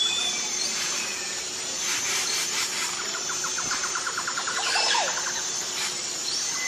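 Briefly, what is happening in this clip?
Songbirds singing.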